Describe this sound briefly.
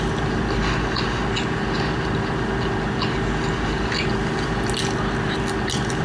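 Close-miked chewing of pizza, with many short wet clicks and smacks from the mouth scattered through, over a steady low hum.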